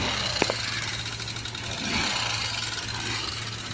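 Honda Unicorn 150's air-cooled single-cylinder engine running steadily with a lot of mechanical knocking noise from the cylinder head, which the mechanic traces to the rocker arms knocking because oil is not reaching the head, leaving the valve tips flattened.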